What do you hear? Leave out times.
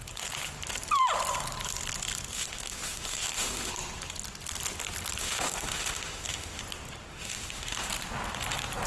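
Clear plastic bag crinkling and small milk cartons rustling as they are handled, with scattered light clicks and taps.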